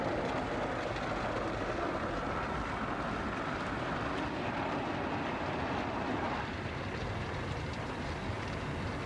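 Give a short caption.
Loud, steady rushing noise inside a car's cabin while driving, with no distinct tones or clicks.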